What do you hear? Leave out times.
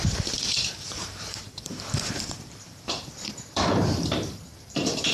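Scattered taps, scuffs and scrapes of a puppy scrambling after a ball on a concrete floor.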